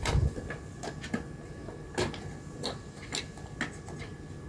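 Small plastic clicks and taps from a miniature toy fridge as its freezer door is opened and a tiny plastic container inside is handled: a few soft knocks at the start, a sharper click about two seconds in, then several fainter ticks.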